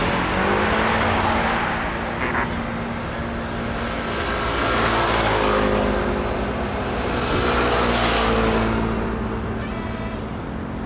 Erchong Floodway, Sanzhong District, New Taipei City - Traffic noise
Traffic noise, Remote control car, Zoom H4n+Rode NT4
12 February 2012, 16:46